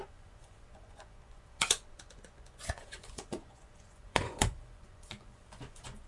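Scattered light taps and knocks of papercraft items being handled and set down on a work mat, the loudest a pair of knocks about four and a half seconds in.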